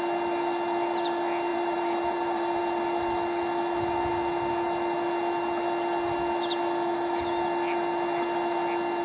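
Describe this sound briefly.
A steady low hum at one unchanging pitch.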